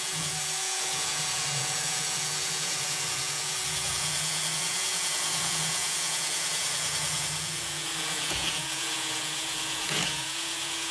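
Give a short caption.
A few quiet knocks as the wrench is set in the vise.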